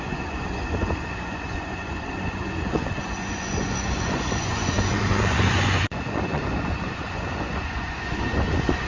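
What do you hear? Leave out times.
Road vehicle noise with wind buffeting the microphone, and irregular knocks and thuds throughout.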